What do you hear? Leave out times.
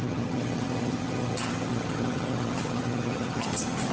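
Steady machine hum, like a running fan or ventilation unit.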